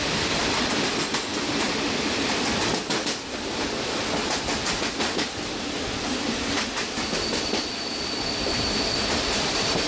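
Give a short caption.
Bogies of a double-decker passenger coach rolling at speed over jointed track: a steady rumble with clickety-clack as the wheels strike the rail joints in quick groups.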